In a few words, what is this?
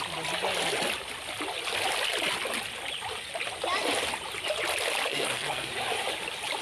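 wading splashes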